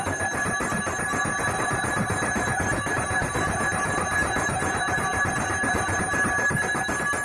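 Temple bell rung rapidly and without a break, a steady stream of strokes over a constant ringing tone.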